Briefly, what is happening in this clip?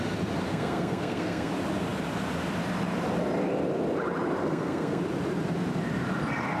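Dark-ride vehicle and effects soundtrack.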